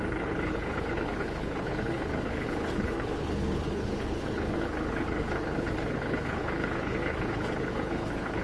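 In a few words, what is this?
bus engine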